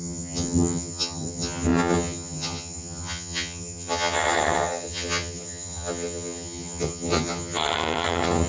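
Scattered clicks, knocks and brief scrapes of a cast-iron cylinder head being shifted by hand on a lathe that is not running.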